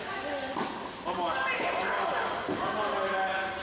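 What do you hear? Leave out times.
Voices talking in an echoing indoor tennis hall.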